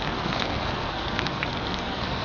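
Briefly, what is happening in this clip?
Steady rain falling, with scattered sharper ticks of single drops.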